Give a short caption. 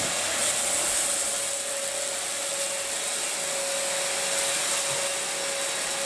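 BlitzWolf BW-AR182 cordless stick vacuum running on a carpet.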